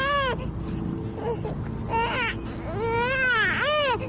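A baby crying in repeated short wails, each rising and then falling in pitch.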